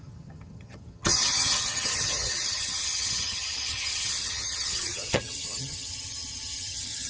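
Compressed air hissing out of a semi truck's air brake system while a trailer is being dropped. It starts suddenly about a second in, runs loud and steady, and eases slightly past the halfway point.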